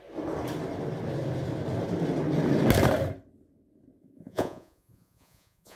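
Rubber-band-powered car on CD wheels rolling fast across a wooden floor, its rumble growing louder as it approaches until it stops abruptly. A sharp knock follows about a second later as the car hits the door at the end of its run.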